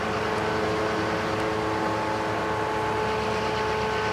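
Norfolk Southern GP38-3 locomotive's 16-cylinder two-stroke EMD diesel running steadily as it rolls slowly through the yard: an even engine drone with a few steady whining tones over it.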